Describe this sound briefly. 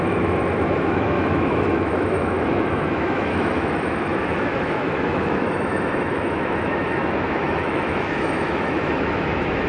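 Boeing 737-800 CFM56 turbofan engines running steadily.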